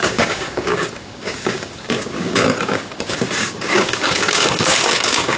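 Hands handling a cardboard box and its plastic packaging while unboxing: scattered rustles and light knocks. There is a sharp tap about two seconds in and denser crinkling from about four seconds in.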